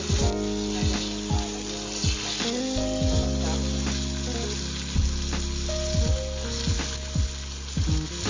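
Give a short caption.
Tuna steak sizzling steadily as it fries in butter sauce in a pan, with occasional short clicks of metal tongs against the pan.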